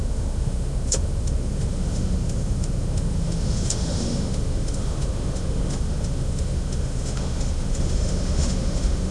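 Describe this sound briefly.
Road traffic: car, motorcycle and truck engines running in slow-moving traffic, a steady low rumble with scattered sharp ticks and clicks.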